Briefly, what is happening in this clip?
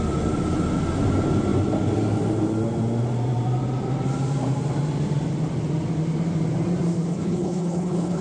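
Kita-Osaka Kyuko 8000 series subway train pulling out and accelerating: its VVVF inverter and traction motors whine in several tones that climb steadily in pitch, over the steady rumble of the wheels on the track.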